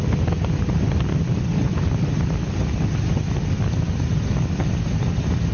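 Royal Enfield Himalayan sidecar outfit's single-cylinder engine running steadily under way, a low rumble with wind buffeting the microphone.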